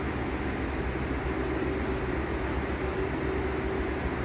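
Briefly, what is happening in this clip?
Steady hum inside an IRT subway car standing at the platform with its doors open: the car's air-conditioning and equipment running, a low rumble with a steady mid-pitched tone over it.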